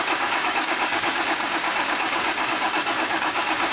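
Starter motor cranking a Land Rover 200Tdi four-cylinder diesel in an even rhythm of about five beats a second, turning it over without it firing.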